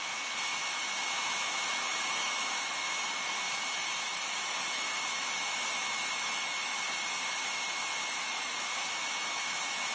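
Jet Central Rabbit 100-newton model turbine engine running on the ground at about 100,000 RPM: a steady rush with a high whine that wavers slightly in pitch. The engine's speed is hunting up and down, part of the surging under investigation.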